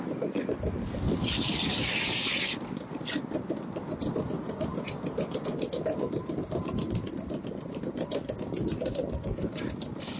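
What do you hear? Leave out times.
Longboard wheels rolling over wet paving slabs, heard close up: a steady rumble with rapid clicks over the pavement.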